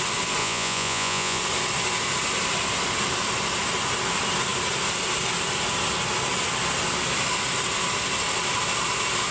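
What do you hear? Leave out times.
Large band sawmill running steadily.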